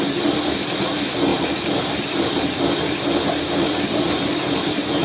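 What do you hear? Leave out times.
Electric hand mixer running steadily at speed, its beaters whipping egg whites in a glass bowl to stiff peaks, with a steady motor hum and a thin high whine.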